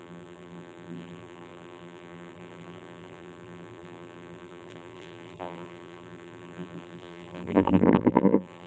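Steady electrical mains hum throughout, with a loud, rapidly crackling burst lasting under a second near the end.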